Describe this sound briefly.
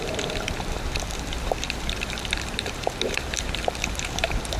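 Underwater reef sound: a faint, steady crackle of scattered clicks.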